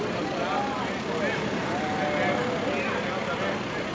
Zagreb, police leaving after the demonstrations - Center of town, near Varsavska
police vehicles leaving the demonstrations site (but still blocking access to the pedestrian zone in destruction)
City of Zagreb, Croatia